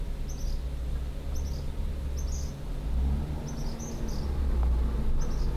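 Yarn squeaking against a metal Tunisian crochet hook as loops are pulled off the hook on the return pass: short high chirps, roughly one a second and irregular, over a low steady hum.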